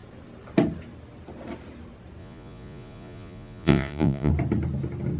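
Small hard plastic clicks from handling hair clips and Velcro rollers: a sharp click about a second in, then a louder knock followed by a quick rattle of small clicks.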